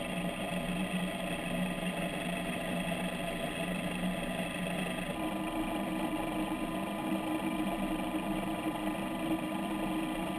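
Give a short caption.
REMUS 100 underwater vehicle's electric thruster motor running steadily, a constant mechanical hum of several tones heard through the camera housing.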